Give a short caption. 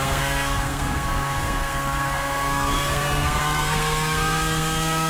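1993 Suzuki RGV250 VJ22's two-stroke V-twin, rejetted and fitted with TYGA, VHM and Vertex performance parts, pulling under acceleration.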